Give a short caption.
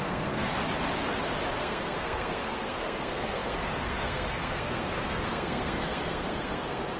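Ocean surf surging and crashing into a rocky cove.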